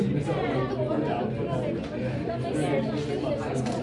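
Indistinct chatter: several people talking quietly at once in a large room.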